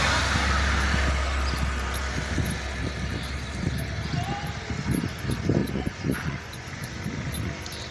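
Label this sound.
street ambience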